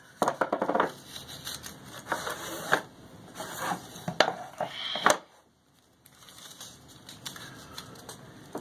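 Blue painter's tape being peeled off its roll in short rasping pulls and pressed down, with rustling and light knocks as a wooden frame is handled on a desk. A sharp click comes about four and a half seconds in, followed by a brief pause.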